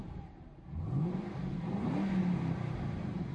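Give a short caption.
2005 Ford Mustang GT's 4.6-litre V8, warm, being revved while parked and heard from inside the cabin.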